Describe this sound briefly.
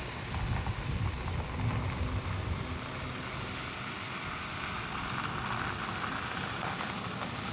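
Wind blowing across an open rice paddy field, rising and falling in gusts.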